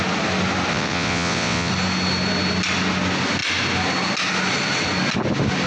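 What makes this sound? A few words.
plastic hanger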